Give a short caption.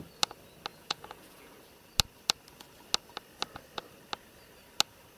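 Light, irregular clicks and taps of kittens' claws and paws on bare wooden floorboards as they scamper about, about fifteen sharp ticks spread unevenly.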